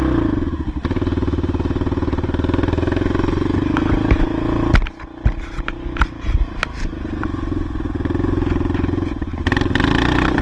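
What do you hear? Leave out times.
Scattered knocks and clatter.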